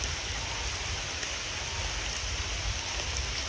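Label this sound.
rain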